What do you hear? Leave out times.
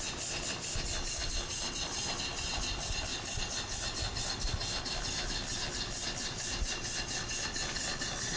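Antique model horizontal steam engine (2-inch bore, 2½-inch stroke, governed by a ball governor) running steadily, with rapid, evenly spaced hissing exhaust chuffs and the whir of its moving parts.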